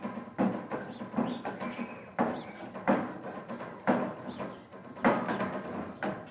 Gut Adolfshof, Hämelerwald - Ziegenstall
Ziegen in ihrem Stall, quicklebendig.
Sony-D100, int. Mic.